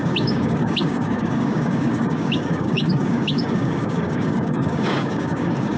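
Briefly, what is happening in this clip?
A fluffy yellow chick peeping: seven short, high, rising peeps in two runs of four and three.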